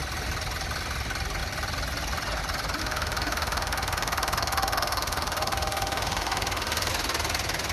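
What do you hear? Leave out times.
Tractor engines running steadily as tractors drive slowly past one after another.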